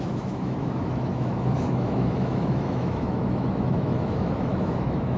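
Steady rushing noise of sea waves breaking and washing over a rocky shore.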